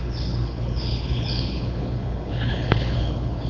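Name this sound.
bird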